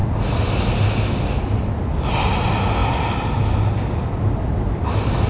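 A woman breathing slowly and deeply through her nose: three faint, long breaths about two seconds apart, the steady breathing of a held yoga stretch.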